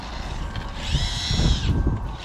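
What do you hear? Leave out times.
Tamiya M05 RC car's brushed electric motor and gears whining in three short throttle bursts, each rising and falling in pitch.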